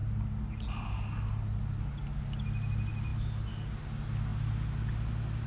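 A steady low hum, with a few short, faint bird-like chirps around the middle.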